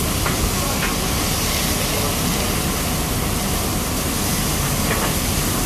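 Anchovies frying in oil in several pans over open gas burners: a steady sizzling hiss, with a few light metal clinks as pans and lids are handled.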